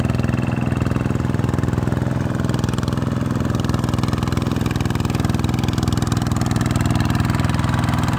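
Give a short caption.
Vikyno RV125-2 hand tractor's single-cylinder diesel engine running steadily under load as the tractor churns through flooded paddy mud.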